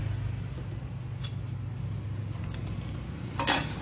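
Steady low rumble of road traffic, with a few light clicks of metal tools being handled; the loudest clink comes about three and a half seconds in.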